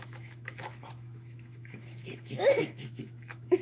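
Light scratching and tapping of a cat's claws on a wooden tabletop as it digs at an object. About two-thirds of the way through comes a short meow that falls in pitch, with a shorter call near the end.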